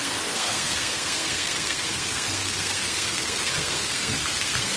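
Water spraying and splashing down from the nozzles and pipes of a splash-pad play structure onto the wet deck: a steady, rain-like hiss.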